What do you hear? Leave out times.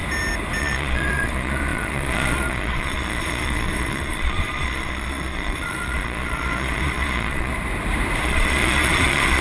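Paragliding variometer beeping: short single beeps whose pitch steps up and down as the climb rate changes.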